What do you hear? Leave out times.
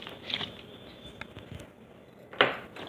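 Slime being squished and poked by hand, making irregular short clicks and pops.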